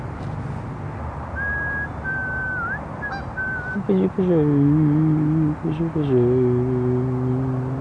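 A thin, high whistled tone with small wiggles, then a man humming a few long, low held notes for several seconds.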